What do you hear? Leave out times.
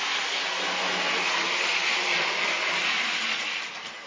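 Mehano HO-scale Thalys model train running on its track: a steady electric-motor hum with wheel noise on the rails, loud as it passes close.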